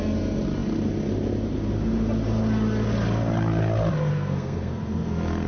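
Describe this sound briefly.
An engine running steadily, with people's voices over it.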